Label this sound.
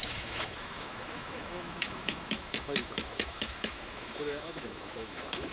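hammer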